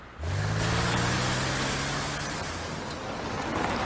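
Car engine pulling away and driving on, a steady low engine note with road noise that starts abruptly about half a second in.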